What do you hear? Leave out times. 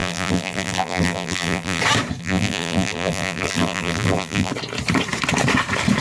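A dog eating a wet mash of meat, rice and vegetables from a plastic tub: a dense, irregular run of wet lapping, slurping and chewing noises.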